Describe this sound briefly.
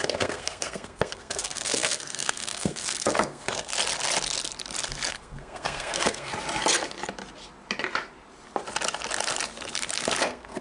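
Product packaging being handled: a cardboard box opened, plastic parts bags crinkling and a paper leaflet rustling, with irregular rustles, scrapes and small knocks throughout.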